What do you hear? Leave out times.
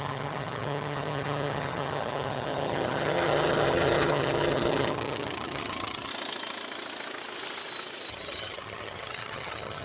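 Diesel locomotive approaching with a train of coaches.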